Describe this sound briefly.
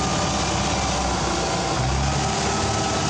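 Engines of heavy road-building machines, a road roller among them, running steadily.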